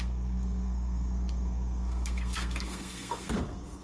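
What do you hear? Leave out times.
Refrigerator door shutting and the freezer door above it being pulled open.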